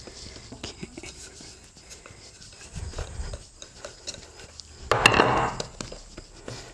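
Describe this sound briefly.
Soft handling of scone dough, shaped by hand and rolled out with a wooden rolling pin on a floured wooden board: light taps and rustles.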